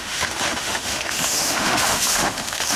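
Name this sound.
sailcloth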